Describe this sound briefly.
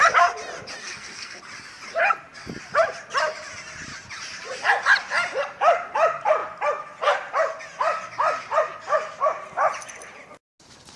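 Dogs barking repeatedly while playing and chasing each other, in quick volleys of sharp barks.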